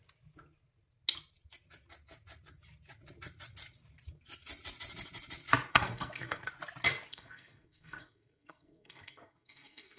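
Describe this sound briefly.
A raw buffalo tongue being scraped with a knife and rubbed by hand in a plastic bowl of water in a stainless steel sink, with wet scraping, splashing and clicks in irregular bursts.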